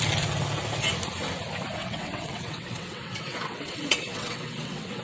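Watery vegetable curry bubbling and hissing in a metal wok over a wood fire while a metal spatula stirs and scrapes it, with sharp clinks of spatula on pan, the loudest about three and a half seconds in.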